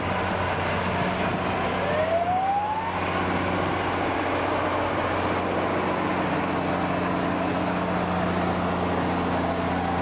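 Heavy-haulage prime movers driving past close by, their diesel engines giving a steady deep drone. A short rising tone sounds about two seconds in, and a wavering tone near the end.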